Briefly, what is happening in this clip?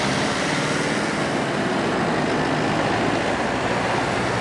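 Twin jet engines of an Airbus A330-300 airliner running at high power on the takeoff roll.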